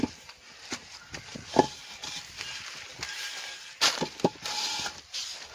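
Aerated concrete blocks being handled: a string of sharp knocks as blocks are lifted from the pallet stack and set down, with a short scraping stretch about three and a half seconds in.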